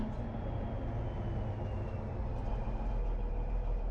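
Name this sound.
truck engine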